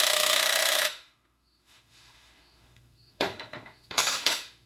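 Cordless power driver runs for about a second with a dense metallic rattle, driving in the screw that fastens the winch's ground wire to its steel mounting bracket, then stops abruptly. A couple of short knocks and rustles follow later on.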